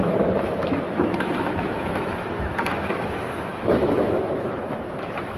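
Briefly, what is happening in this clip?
Ice hockey warm-up on the rink: skate blades scraping the ice under a steady noisy wash.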